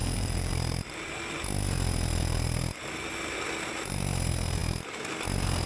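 DeWalt rotary hammer with a core bit hammer-drilling into brick, cutting a vent hole. The drilling is loud and steady, with several short breaks.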